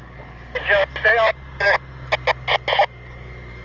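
Off-road vehicle engine idling, a steady low hum, with a voice talking over it for a couple of seconds.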